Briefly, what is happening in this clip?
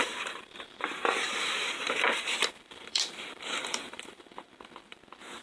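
Pages of a hardcover picture book being turned and pressed flat by hand.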